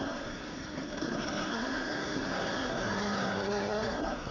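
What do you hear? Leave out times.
KTM dirt bike engine being ridden hard on a rough trail, its note climbing and dropping again and again with the throttle. A few sharp knocks break in.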